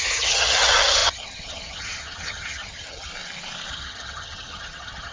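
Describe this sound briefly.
Water: a few sharp clinks and knocks.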